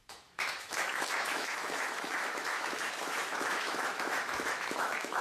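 Audience applauding: a couple of single claps, then full, steady applause from about half a second in.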